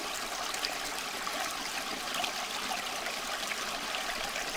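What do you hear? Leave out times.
Steady rushing water like a flowing stream, an even hiss with no breaks.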